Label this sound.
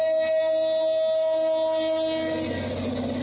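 diesel locomotive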